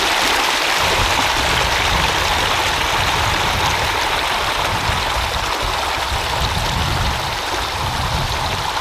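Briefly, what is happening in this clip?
A faint background with a run of quick high ticks.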